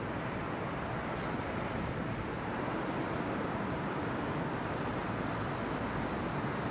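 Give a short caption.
Steady wash of city traffic noise rising from the streets below a high-rise balcony, with no single vehicle standing out.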